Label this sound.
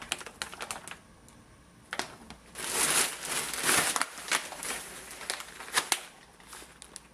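crinkling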